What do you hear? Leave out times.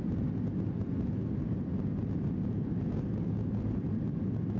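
Boeing 737 jet engines at takeoff thrust, heard from inside the passenger cabin as a loud, steady, deep rumble through the takeoff run and lift-off.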